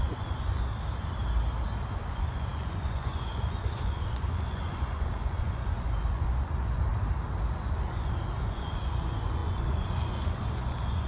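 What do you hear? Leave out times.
Insects trilling in one steady, unbroken high-pitched drone, with a fainter repeating chirp lower down, over a low steady rumble.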